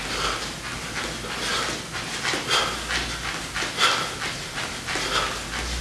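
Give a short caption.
A man panting hard during a fast-feet footwork drill, with his shoes tapping and scuffing on the floor in an irregular quick rhythm.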